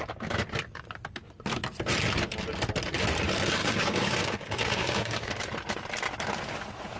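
Plastic bag of shredded cheese crinkling and rustling as it is handled. The rustle comes in uneven spells, loudest in the middle, and stops about a second before the end.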